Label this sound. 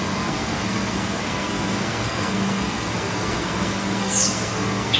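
flowerpecker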